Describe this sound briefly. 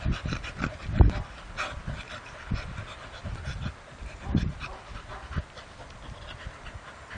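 Two dogs, a black mixed-breed and a cocker spaniel, panting and scuffling as they play-wrestle on grass. Scattered soft thumps run through it.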